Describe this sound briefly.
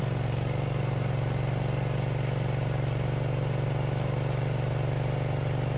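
22 hp Predator V-twin surface-drive mud motor running under way, pushing a jon boat across a lake at a steady throttle.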